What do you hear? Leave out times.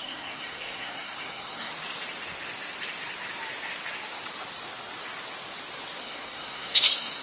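Steady outdoor hiss with faint bird calls.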